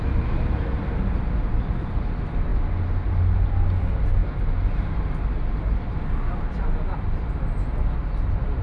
上海浦東新區 - in the square
Sitting in the square next to the, Discharge, The crowd, Traffic Sound, Binaural recording, Zoom H6+ Soundman OKM II